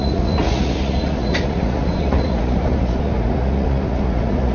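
Bus engine running, a steady low rumble heard from inside the cabin, with a short hiss of air about half a second in.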